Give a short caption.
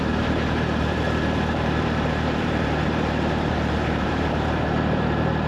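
Honda Navi mini motorbike's small single-cylinder engine running steadily on the move, over a steady rushing noise.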